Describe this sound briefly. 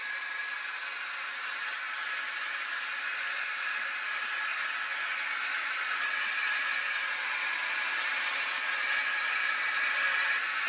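Handheld hair dryer running steadily: an airy rush with a faint high whine, growing gradually louder.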